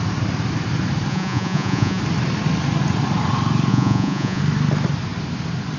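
Steady low rumble of a motor vehicle, swelling about three and a half to four and a half seconds in, then easing off.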